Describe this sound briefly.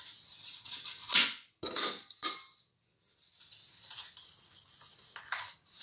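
Toothbrush bristles scrubbing the plastic housing of an old Preethi mixer grinder, a rapid scratchy brushing that works grime loosened by a white vinegar and baking soda soak.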